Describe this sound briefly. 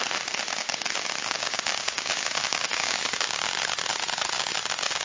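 A 34-shot consumer (category F2) firework cake firing.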